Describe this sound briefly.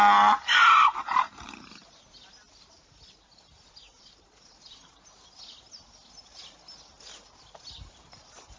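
Donkey braying.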